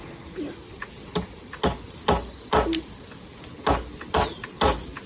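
Hammer blows on a wooden beam, as if nailing a pole in place: about nine sharp knocks, roughly half a second apart, in two runs with a pause of about a second between them. The blows grow louder as they go.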